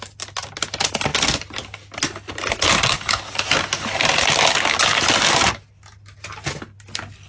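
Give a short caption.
Gift wrapping paper being peeled and torn open by hand.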